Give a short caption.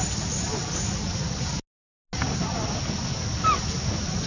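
Outdoor forest ambience: a steady high insect drone over a low rumble.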